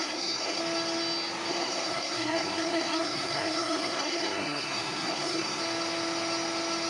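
The MPCNC's router spindle runs with a steady high whine and a faint hiss while a 6 mm end mill clears an inlay pocket in an end-grain wooden cutting board. There is a brief dip about a second in.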